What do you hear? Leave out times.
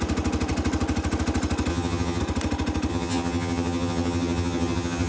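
Cub Cadet 125 garden tractor's single-cylinder Kohler engine running steadily with an even, rapid putter while the tractor is driven across snow.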